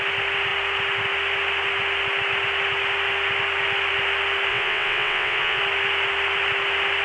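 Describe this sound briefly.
Steady radio static hiss on an open channel between transmissions, with a constant hum tone underneath.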